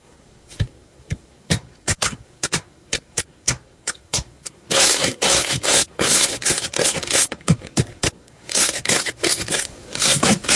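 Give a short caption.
Hands pressing and squeezing slime, including clear crunchy slime packed with blue chunks.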